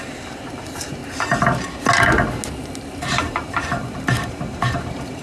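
Wooden chopsticks scraping and knocking against a nonstick frying pan as a prickly pear cactus pad is pushed and turned in it: a string of short scrapes and taps, loudest a little after two seconds in.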